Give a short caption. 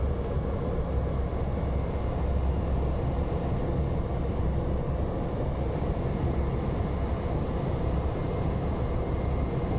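Cabin noise of a Cessna 208 Caravan's single turboprop engine as the plane rolls along the runway: a loud, steady drone with a faint high whine running through it.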